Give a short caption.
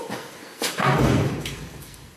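A storage-unit door being worked at: a run of clicks and rattles.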